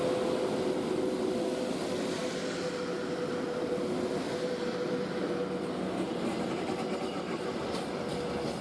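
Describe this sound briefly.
A VL80K electric freight locomotive approaching and passing with a steady hum.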